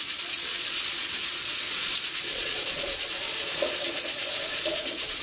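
Stovetop pressure cooker venting steam: a loud, steady high hiss with a rapid, even pulsing as the pressure weight lets steam escape, the pot at full pressure while beef cooks inside.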